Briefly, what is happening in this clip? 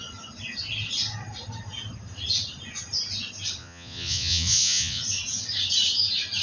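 Many small birds chirping and twittering continuously.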